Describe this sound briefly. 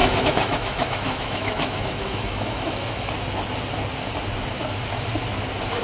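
A hand rubbing and sweeping across an engraved plastic sheet, brushing off cutting chips, over a steady low machine hum.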